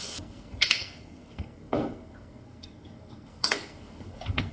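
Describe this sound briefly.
Washing up at a stainless-steel kitchen sink: the tap runs in a short spell of splashing water, and dishes and a glass bottle knock and clink against the sink a few times.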